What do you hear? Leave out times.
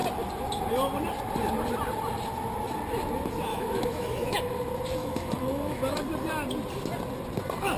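Laughter and scattered chatter from players on outdoor tennis courts, with a few sharp knocks of tennis balls being struck.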